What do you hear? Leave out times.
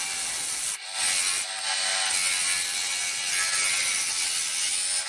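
Wood lathe spinning a chestnut blank while a hand-held turning tool shaves its outer face: a continuous loud scraping hiss of wood being cut, with a pitched hum that comes and goes as the tool bites.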